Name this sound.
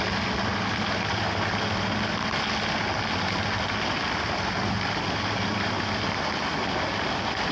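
ambient noise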